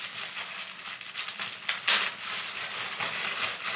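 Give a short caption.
Clear plastic packaging bag crinkling and crackling as it is handled and pulled open.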